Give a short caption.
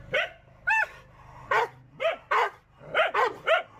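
Rottweiler barking aggressively in short barks that come in irregular runs.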